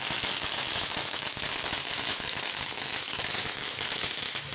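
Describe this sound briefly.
Long strings of Chinese firecrackers going off in a continuous, dense crackle of rapid bangs, without a break.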